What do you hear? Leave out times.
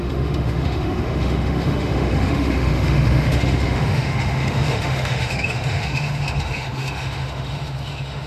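Tractor-drawn Landstal BTH 600 cultivator working ploughed soil: a metallic rattle from its tines and crumbler rollers over the steady hum of the tractor engine.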